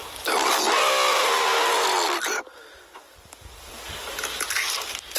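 A raspy, squawking Donald Duck-style voice, unintelligible: one stretch of about two seconds starting about half a second in, and a shorter one near the end.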